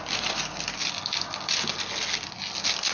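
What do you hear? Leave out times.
Tissue paper crinkling and rustling faintly while small scissors snip into it, with a few sharp clicks scattered through.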